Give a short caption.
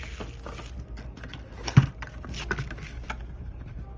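Small gel polish bottles being handled and set down on a hard surface: a run of light clicks and clinks.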